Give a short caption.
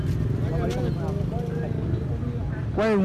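Men talking over a steady low rumble.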